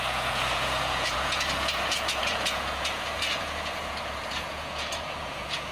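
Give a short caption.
1993 International 8100 single-axle dump truck's diesel engine running as the truck drives slowly around in a loop.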